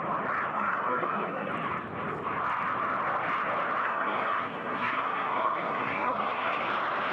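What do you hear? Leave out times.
Loud, continuous jet noise of Aermacchi MB-339 PAN trainers, each powered by a single Rolls-Royce Viper turbojet, flying past low.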